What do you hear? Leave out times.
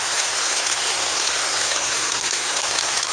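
Steady rain and drizzle hissing, with scattered drops ticking close by. A faint low hum comes and goes underneath.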